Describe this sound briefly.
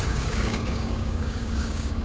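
Volkswagen van's engine running and low road rumble heard inside the cab, a steady low rumble with a constant hum over it.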